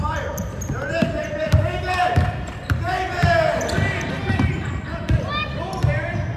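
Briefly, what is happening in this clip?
A basketball being dribbled on a hardwood gym floor, repeated bounces echoing in a large hall.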